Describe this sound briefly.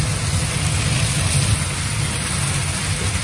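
Gas stove burner running under a skillet of cheese dak-galbi: a steady low rumble of the flame with the food sizzling in the pan.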